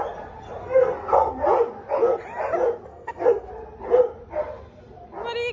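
A small beagle-type dog barking and yipping in a string of short barks, about two a second, then giving a longer whining cry near the end.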